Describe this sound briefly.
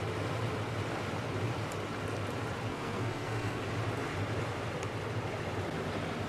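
Steady hiss of rain falling on the river and the water washing past a slow-moving river cruise boat.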